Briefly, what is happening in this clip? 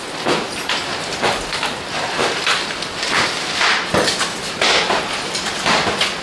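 Camping gear and utensils being unpacked and handled.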